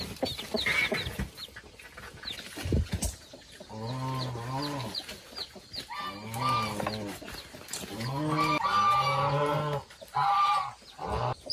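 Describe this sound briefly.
Farm animals calling.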